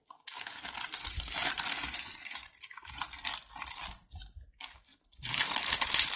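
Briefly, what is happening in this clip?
Sealed plastic packets of small crunchy sweets being squeezed and handled: the plastic crinkles and the packed pieces crunch inside.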